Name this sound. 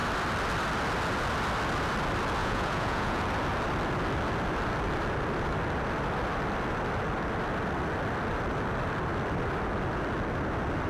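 model aircraft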